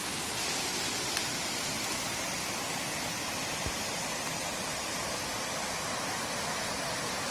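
Fast mountain river rushing over rocks and rapids: a steady, even sound of whitewater.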